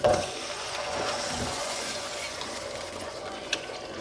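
A clunk of metal pots, then a steady hiss and sizzle as cooked spinach and lentil dal is poured from an aluminium pot into a hot saucepan of fried onions.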